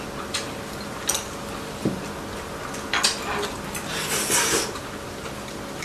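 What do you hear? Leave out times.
Chopsticks and spoons clicking and tapping against ceramic bowls and plates as people eat, in scattered light strokes.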